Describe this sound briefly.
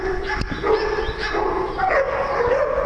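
Dogs barking and whining as they play, in a near-continuous run of calls.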